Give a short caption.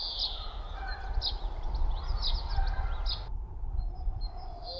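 Forest ambience of birds chirping repeatedly in short high calls, with runs of short low notes from another bird, over a low rumble of light breeze.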